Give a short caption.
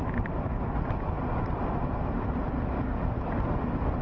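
Wind rushing over a bicycle-mounted action camera's microphone, with tyre noise on the road, as a road bike descends at speed.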